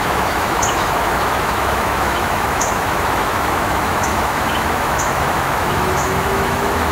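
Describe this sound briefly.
Outdoor ambience.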